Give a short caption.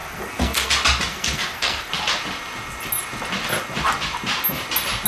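Dogs at rough play: scattered scuffles and knocks.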